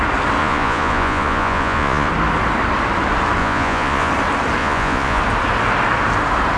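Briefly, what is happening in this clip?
Steady road traffic noise from a busy street, an even hum of passing cars.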